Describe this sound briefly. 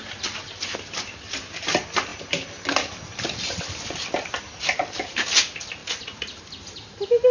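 Scattered light clicks and scuffs.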